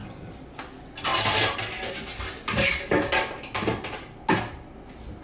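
Metal pots and pans clattering: a string of clanks and knocks as a metal colander is pulled out from among other cookware.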